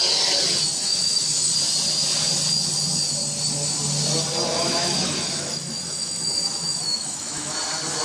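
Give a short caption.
FY450 clone quadcopter flying on its Hobby King 2210N 1000 kV motors with APC 9x4.7 props.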